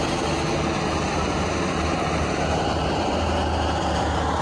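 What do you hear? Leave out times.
Steady drone of heavy diesel machinery.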